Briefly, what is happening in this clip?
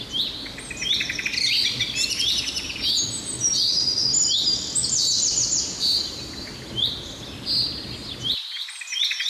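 Small birds chirping, with quick high trills repeated phrase after phrase.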